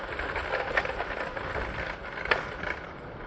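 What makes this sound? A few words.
street traffic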